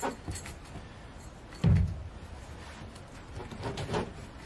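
Hands working the drive belt and water-pump pulley off a Yanmar 2GM20F marine diesel engine that is not running: soft rubbing and small clicks, with one loud knock about two seconds in and a few lighter knocks near the end.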